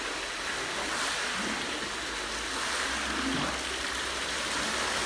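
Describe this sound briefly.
A ring of fountain jets splashing water into a round wooden tank, a steady rushing splash.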